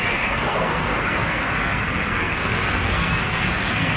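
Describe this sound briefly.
Light city road traffic.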